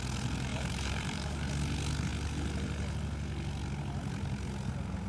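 Light aircraft piston engine and propeller running steadily, a low even hum, typical of the tow plane readying to launch a glider.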